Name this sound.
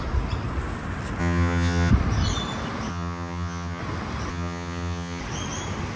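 birds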